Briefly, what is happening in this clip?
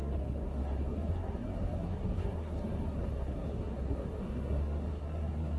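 Steady low road and engine rumble inside a moving car's cabin, its tyres running on a snow-covered road.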